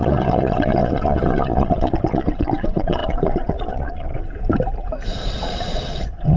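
Scuba diver breathing underwater through a regulator: a long exhale of bubbling. A little past four and a half seconds in comes a one-second inhale with a whistling hiss from the regulator, then bubbles again.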